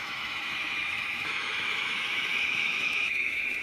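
Model BR 231 diesel locomotive's sound decoder playing a steady diesel engine sound through its small loudspeaker as the model runs past. The sound is thin and tinny, as recorded on a smartphone.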